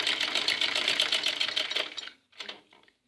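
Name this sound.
sewing machine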